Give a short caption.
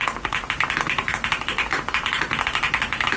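Fast continuous typing on a Geon F1-8X mechanical keyboard with lubed Sea Salt switches: dense key clacks with a slightly creamy, pebble-like sound, broken by a few brief pauses.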